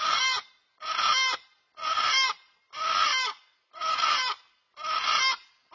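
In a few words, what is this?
chicken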